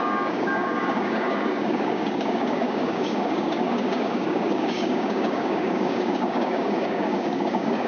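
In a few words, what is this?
electric train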